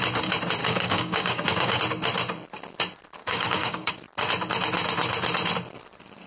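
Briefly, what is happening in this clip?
1936 L.C. Smith & Corona Standard portable typewriter being typed on: fast runs of keystrokes, the typebars clacking against the platen.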